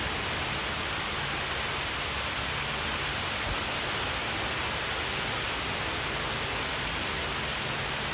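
Steady, even rushing background noise with no distinct events, the kind of room noise a running fan or ventilation makes.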